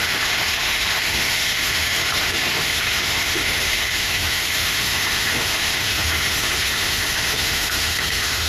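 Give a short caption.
Salted brinjal (eggplant) pieces dropped into hot oil in a kadhai.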